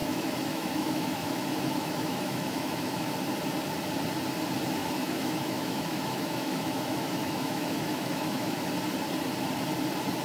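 Steady drone of a light airplane's engine and propeller heard inside the cabin, holding an even pitch and level.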